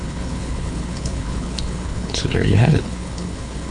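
A few faint, scattered computer mouse clicks, with a short low vocal sound from the narrator, without words, about two and a half seconds in.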